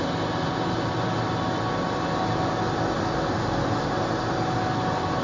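Solna Distributor web offset printing press running with the paper web feeding through its units: a loud, steady mechanical drone with a few held tones.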